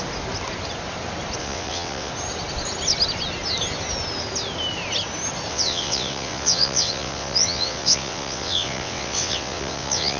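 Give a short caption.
Small birds calling: many short, quick chirps and sweeping whistled notes, some falling and some rising, over a steady low background rumble.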